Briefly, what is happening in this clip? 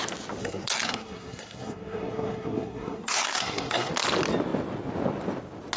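Beretta M9 9 mm pistols firing on a qualification range: about a dozen sharp shots at irregular spacing, some in quick runs of three or four, others single.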